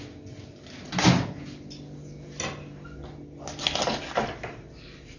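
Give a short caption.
Scattered knocks and clatters of household objects being handled, about half a dozen.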